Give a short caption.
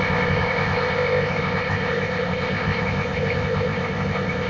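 Tractor engine running steadily under heavy load while driving a screw-type peat ditcher that cuts a drainage ditch through bog; a steady machine drone with a constant whine over it.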